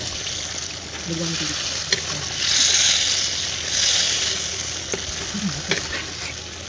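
Rohu fish pieces frying in oil and masala in a clay pot: a steady sizzle that swells twice, about three and four seconds in. A perforated metal spatula stirs through the pan, scraping and giving a few light clicks against the pot.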